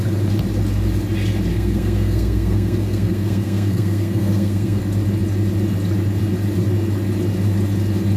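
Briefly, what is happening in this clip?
Old washing machine running: a loud, steady electric-motor hum with no breaks or changes.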